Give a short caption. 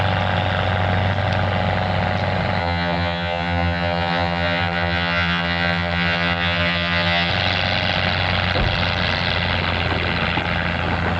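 A vehicle's engine running steadily, a low hum under a broad rushing noise.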